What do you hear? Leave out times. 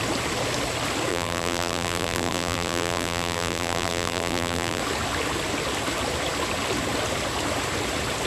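Small, shallow stream flowing steadily over rocks, an even, unbroken rushing of water, with a thin steady high-pitched tone above it.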